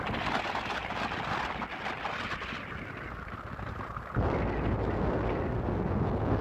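Wind buffeting the microphone of a moving vehicle, over tyre and road noise on a gravel road. It starts abruptly and turns deeper and louder about two-thirds of the way through.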